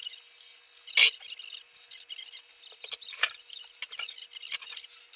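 Small dog eating dry kibble from a bowl: an uneven run of crunches and clicks, with two louder clinks about one and a half and three and a half seconds in.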